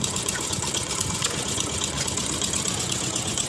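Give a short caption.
Small wooden fishing boat's engine running steadily and evenly while the gill net is hauled in.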